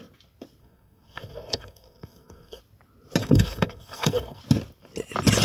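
Plastic clicks, knocks and rattles as the wiring plug is worked off a car's AC evaporator temperature sensor on the heater box, with one sharp knock a little past halfway and a busier stretch of handling near the end.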